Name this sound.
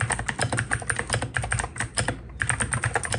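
mechanical keyboard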